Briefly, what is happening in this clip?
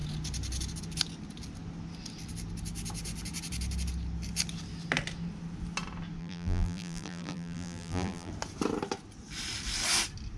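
Small metal brake-light switch part rubbed by hand on sandpaper in short irregular strokes, a dry scratching, polishing its electrical contacts clean.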